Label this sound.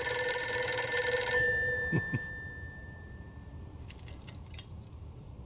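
bell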